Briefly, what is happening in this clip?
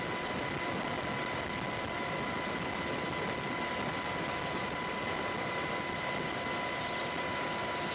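AH-64 Apache attack helicopters flying past: a steady rushing rotor and engine noise with a constant high turbine whine.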